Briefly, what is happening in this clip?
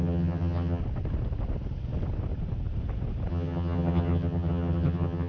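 Steady wind rush on the microphone of a moving motorcycle, with road and engine rumble underneath.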